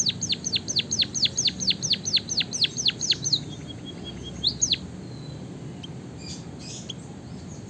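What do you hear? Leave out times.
White-headed munia singing canary-like rolling trills.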